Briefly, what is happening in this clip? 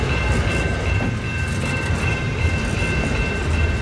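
Double-stack intermodal well cars rolling past on jointed track: a steady, loud rumble of steel wheels on rail.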